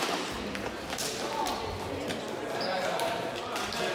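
Indistinct voices echoing in a large sports hall, broken by a few sharp knocks. The loudest knock comes about a second in, with others just after the start and near the end.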